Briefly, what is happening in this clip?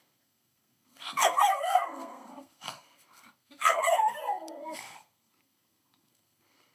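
A young miniature schnauzer trying out her voice with half-bark, half-howl calls: three main drawn-out, wavering calls that fall in pitch, and a weaker one after the first.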